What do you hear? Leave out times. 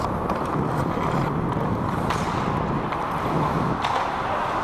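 Ice hockey play: skate blades scraping and carving on the ice under a steady noisy hiss, with several sharp clacks of sticks and puck.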